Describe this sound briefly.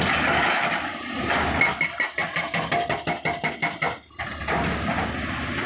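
JCB JS205 tracked excavator running, with its hydraulic rock breaker hammering on stone in rapid blows. The sound cuts out briefly several times.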